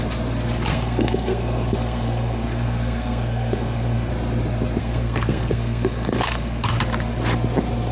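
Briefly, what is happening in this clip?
Steady low mechanical hum in a small room, with scattered small clicks and crackles.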